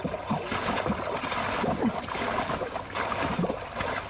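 Repeated splashing of water as a wooden boat is bailed out with a metal bowl, each scoop thrown back onto the pond.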